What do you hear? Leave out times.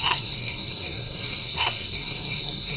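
Night insects, crickets, chirring steadily at a high pitch.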